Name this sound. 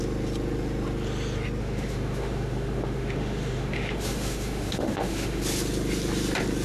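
generator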